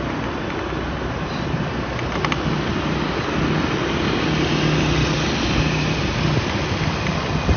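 Steady road and wind noise from riding along a road, with a low engine hum that gets a little louder in the second half. There are a couple of faint clicks about one and a half seconds in.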